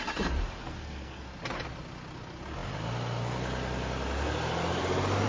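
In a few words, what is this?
car engine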